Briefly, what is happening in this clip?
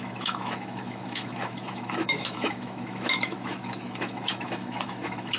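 Metal chopsticks clicking together and tapping a ceramic bowl while picking up salad: irregular light clicks, a few ringing briefly.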